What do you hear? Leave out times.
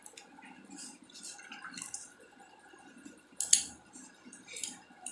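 Light, sharp clinks and taps of small glass paint pots and a brush as painting supplies are handled.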